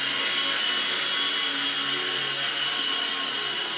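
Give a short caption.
Electric micro RC helicopter in flight: a steady high-pitched whine of its small motors and rotors, wavering slightly in pitch.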